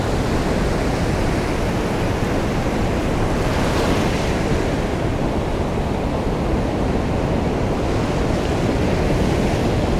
Benicasim, Castellón, España - Voramar Beach - Hotel
Voramar beach, in front of the Hotel Voramar. Rode nt-5 (omni) + mixpre + Tascam dr-680, DIY Jecklin disk